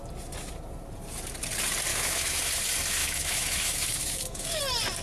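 Paper fast-food wrapper rustling and crinkling loudly for about three seconds as it is handled. Near the end comes a brief high squeal, falling in pitch, from a baby.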